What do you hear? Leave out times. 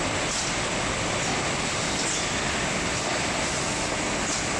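Steady running noise of a PET bottle water line, from conveyor motors and packing machinery.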